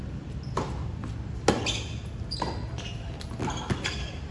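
Tennis ball being hit back and forth in a doubles rally: sharp pops of racket on ball, about one a second, the loudest about two seconds in. A steady low hum runs underneath.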